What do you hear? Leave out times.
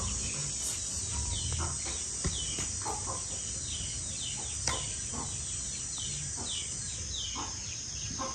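Outdoor rural ambience: birds chirping and calling again and again over a steady high-pitched drone and a low rumble.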